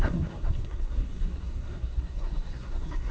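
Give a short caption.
Siberian husky panting, heard through a camera strapped to its back, with a heavy low rumble of the mount rubbing on the microphone.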